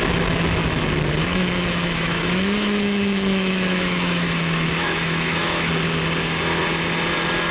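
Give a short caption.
KTM X-Bow R's turbocharged four-cylinder engine pulling hard on track at a fairly steady pitch, with a few brief dips in pitch and quick rises where the driver changes gear or lifts. Heavy wind rush runs under it, the open cockpit leaving the car exposed to the airflow.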